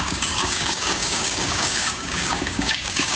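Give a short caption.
Freezer frost crunching and crackling as it is squeezed and packed between plastic-gloved hands, a dense run of small crackles close to the microphone.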